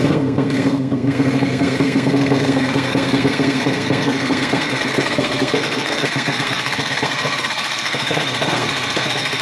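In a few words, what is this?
motorcycle engine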